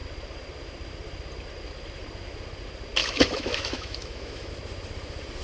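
A large sucker fish released into the river: a brief splash and slosh of water about three seconds in, over a steady low rumble.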